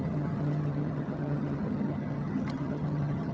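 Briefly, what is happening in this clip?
Van engine and road noise heard from inside the cabin: a steady low drone.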